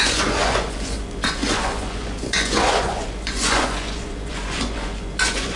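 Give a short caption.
Strawberries and sugar being stirred in a large enamel basin with a wooden spoon: gritty scraping and rustling of sugar-coated berries.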